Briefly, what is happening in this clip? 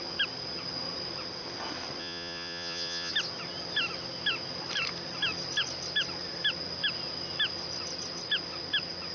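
Small pratincole calling.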